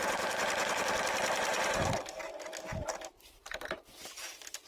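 Bernina 380 sewing machine stitching steadily at an even, fast rhythm, sewing the diagonal seam that joins two binding strips, then stopping about two seconds in. A few light clicks and fabric rustles follow as the work is drawn out from under the presser foot.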